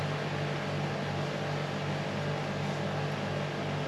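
Steady low mechanical hum with an even hiss over it, like a motor or machine running nearby.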